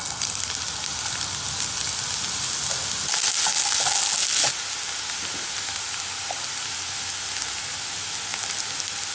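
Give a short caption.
Chopped onion sizzling in hot olive oil in a nonstick frying pan, a steady hiss with scattered small pops.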